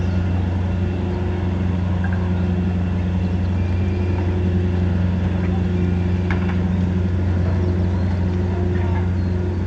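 Moored ship's engine running at idle: a steady low hum that holds an even pitch and level throughout.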